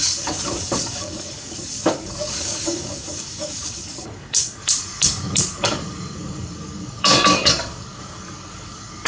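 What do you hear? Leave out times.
Scattered clinks and clunks of kitchen utensils and cookware being handled, a dozen or so separate knocks.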